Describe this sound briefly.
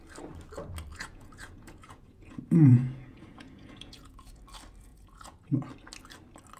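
Close-miked chewing of crispy fried okra: many quick crunches and wet mouth smacks.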